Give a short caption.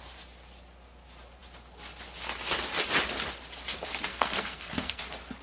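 Plastic bubble wrap crinkling and rustling in irregular bursts as it is handled and pulled off a wrapped item.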